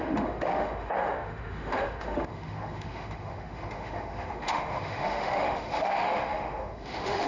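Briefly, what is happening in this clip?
Thin stainless steel sheet being cut with long-handled hand shears and handled on a concrete floor: irregular sharp metallic snips and clanks, with longer stretches of the sheet rattling and flexing.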